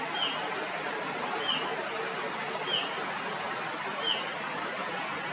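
Small flycatcher calling: a short, high call repeated steadily, five times, about one every second and a quarter, over a steady background hiss.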